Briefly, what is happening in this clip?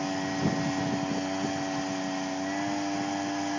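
Small petrol engines of a ride-on mower and a towed paddock vacuum running steadily.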